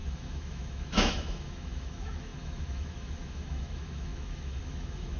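A single sharp knock about a second in, over a steady low rumble.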